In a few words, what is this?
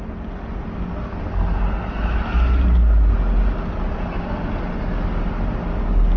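electric fan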